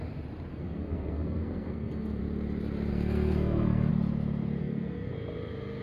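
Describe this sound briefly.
Nankai Kada Line 'Medetai Densha' electric train passing the level crossing.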